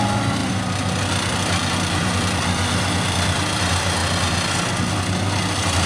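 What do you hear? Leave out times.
Tractor engine running under load while its rear-mounted PTO flail mower shreds tall grass.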